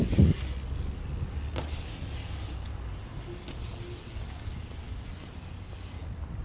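BMX tyres rolling over wet concrete, a steady low rumble, with a loud thump just at the start and a couple of sharp clicks from the bike.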